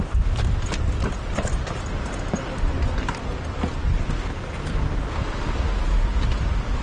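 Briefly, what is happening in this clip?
Footsteps walking on a paved path, a run of short, sharp steps, over a low rumble of wind on the microphone.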